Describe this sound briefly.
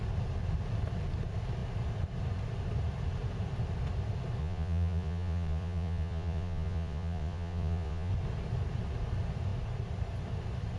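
Steady driving noise heard from inside a car cabin: a low engine and road rumble from tyres running on a snow-covered road, with no change in pace.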